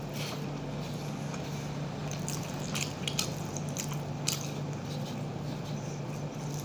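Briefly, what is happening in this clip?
A person eating rice by hand from a metal plate: irregular sharp clicks and smacks of chewing and of fingers working the rice against the plate, over a steady low hum.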